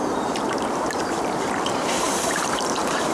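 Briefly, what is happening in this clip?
Gentle lapping and trickling of shallow pond water, with a few faint small splashes.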